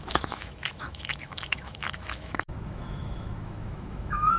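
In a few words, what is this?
flamingos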